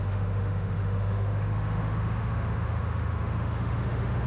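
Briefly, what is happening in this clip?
IHC 844-S tractor's four-cylinder diesel engine running steadily while cutting and loading fresh grass.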